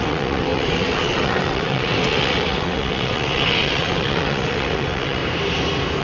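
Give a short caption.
A steady, distant engine drone mixed with broad outdoor rumble.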